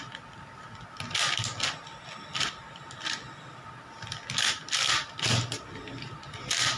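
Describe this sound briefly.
Layers of a plastic 5x5 puzzle cube turned rapidly by hand.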